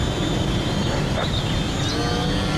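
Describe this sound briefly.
The electric motor of a Hobbyzone Sport Cub S RC plane flying at a distance, heard as a faint thin whine over a steady low hiss.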